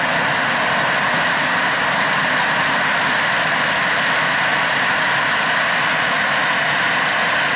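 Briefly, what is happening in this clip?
Airbus H135 P3 helicopter's twin turboshaft engines running on the ground as the main rotor spins up: a steady, loud turbine whine whose high tone rises slowly.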